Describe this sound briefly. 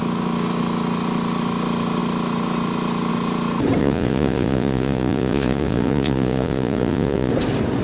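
Programat dental ceramic furnace running with a steady mechanical hum.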